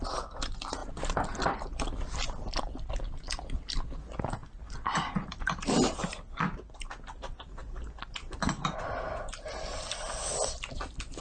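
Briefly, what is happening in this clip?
Close-miked mouth sounds of eating: wet chewing and crunching clicks, with several longer noodle slurps.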